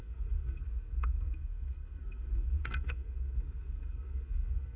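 Steady low rumble of a moving car heard from inside its cabin: engine and tyre noise on the road, with a few short sharp clicks, two close together about three seconds in.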